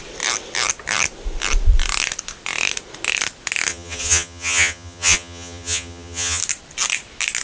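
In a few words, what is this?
hands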